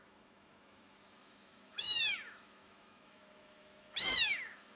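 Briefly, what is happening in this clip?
Very young kitten meowing over and over.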